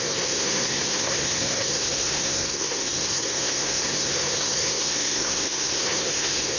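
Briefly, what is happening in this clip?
Sliced carrot and chopped onion sizzling steadily as they fry in butter and coconut oil in a nonstick frying pan, with a wooden spatula scraping and stirring them now and then.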